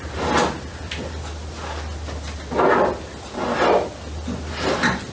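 Plastic spreader scraping and folding body filler on a plastic mixing board as the filler is mixed: a series of short scrapes, roughly one a second.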